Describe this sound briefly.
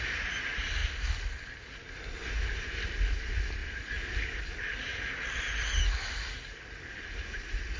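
Wind buffeting a skier's body-worn camera microphone as a deep rumble.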